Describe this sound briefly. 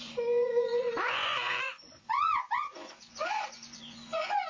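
A person's voice making shrill, bird-like squawks.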